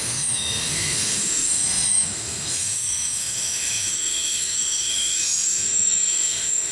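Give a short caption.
CSX double-stack intermodal container cars rolling past, wheels squealing in several high, held tones over the rumble of the train.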